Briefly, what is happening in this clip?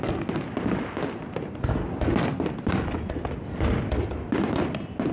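Fireworks display: aerial shells bursting in a rapid, irregular string of bangs.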